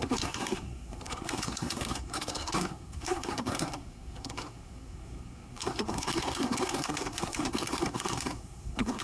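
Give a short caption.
A 1964 Hermes Ambassador manual typewriter being typed on.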